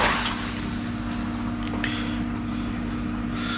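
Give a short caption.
Water splashing into a Platinum Spas hot tub over the steady hum of its pumps.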